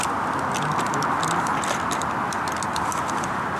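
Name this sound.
traffic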